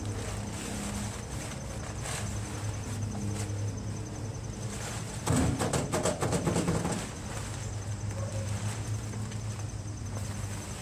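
A sharp knock about five and a half seconds in, followed by a quick rattling clatter that dies away over a second or so. Under it runs a steady low hum and a faint, even high chirping.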